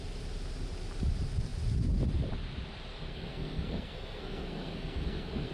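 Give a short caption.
Wind buffeting the microphone in gusts.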